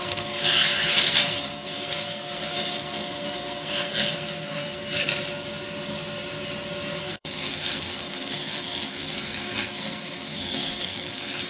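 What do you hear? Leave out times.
A Dremel rotary tool with a right-angle head runs steadily, spinning a foam-backed hook-and-loop sanding disc against arbutus burl wood. Its high motor whine holds steady under a scratchy rasp that swells and fades as the disc is pressed and moved over the wood.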